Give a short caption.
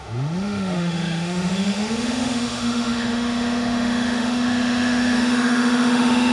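Engines of two 6x6 amphibious ATVs launching side by side in a drag race.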